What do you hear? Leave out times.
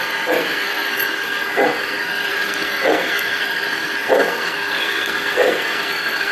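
Sound unit of a garden-scale model steam locomotive chuffing slowly as the train crawls along.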